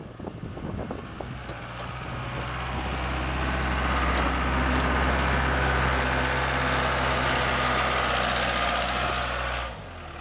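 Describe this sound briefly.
Case 85XT skid steer's 3.9-litre four-cylinder turbo diesel running as the machine drives.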